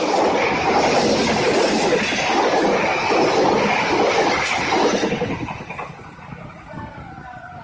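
Passenger train coaches rolling past at speed, with loud wheel-on-rail noise and rumble. The sound drops away about five and a half seconds in as the last coach clears and the train recedes.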